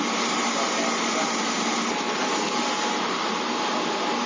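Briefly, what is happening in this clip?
Electric suburban local train running at speed, heard from inside the coach by an open door: a steady loud running hum with a faint constant whine.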